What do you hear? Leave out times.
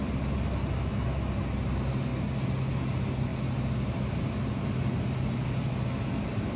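Light single-engine propeller airplane's engine and propeller running steadily, heard from inside the cockpit on the approach to landing.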